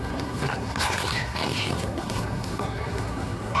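Pages of a large picture book being turned by hand: a papery rustle and flap about a second in, over a steady low background hum.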